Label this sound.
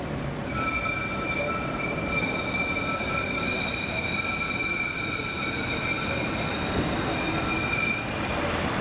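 tram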